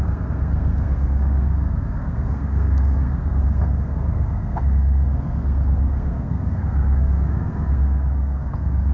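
Four EMD SD40-2 diesel-electric locomotives, each with a 16-cylinder two-stroke engine, working under load as they start a freight train moving, with a deep rumble that swells and fades every second or so.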